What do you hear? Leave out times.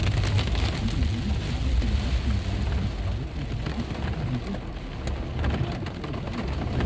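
Heavy rain pattering on a car's windshield and roof, heard from inside the moving car over a steady low rumble of engine and tyres on the wet road.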